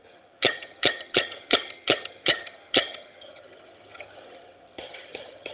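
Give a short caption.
Running footsteps crunching through dry leaves and pine needles.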